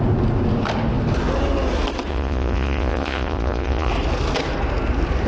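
Skateboard wheels rolling on concrete with a steady low rumble. Several sharp clacks of the board's tail popping and the wheels landing break through it.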